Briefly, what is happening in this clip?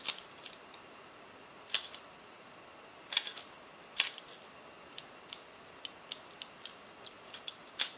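Chain-linked steel police handcuffs clinking as the cuffed wrists twist and turn.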